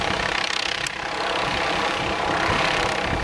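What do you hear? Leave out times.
Police helicopter flying overhead.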